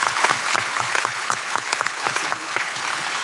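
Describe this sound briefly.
Audience applauding.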